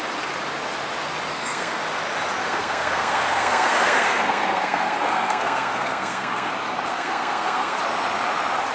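Road traffic going by, with one vehicle passing that swells to loudest about three and a half seconds in and then fades, over a steady low engine hum.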